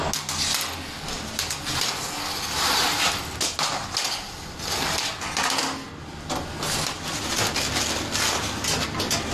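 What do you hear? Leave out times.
Bakery work noise: a steady hum of machinery with scattered clatter and knocks of metal baking trays.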